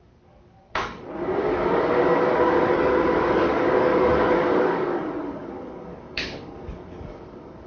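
dxb BL8000 power amplifier being switched on: a sharp click from the power switch about half a second in, then a rush of cooling-fan noise that swells, holds for a few seconds and dies away. A second, smaller click comes near the end of that rush, and a faint steady hum stays under it.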